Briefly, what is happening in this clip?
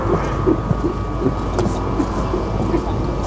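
Show-jumping horse cantering and blowing out in time with its strides.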